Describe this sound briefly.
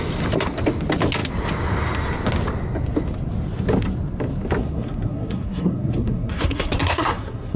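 Sailcloth and rigging being handled on a small trailered sailboat: rustling and scattered light clicks and knocks over a steady low rumble.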